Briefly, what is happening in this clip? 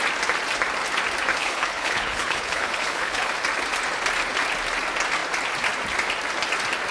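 Concert-hall audience applauding: dense, steady clapping that holds without a break.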